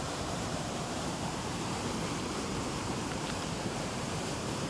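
Small waterfall on a forest stream: falling water rushing in a loud, steady hiss.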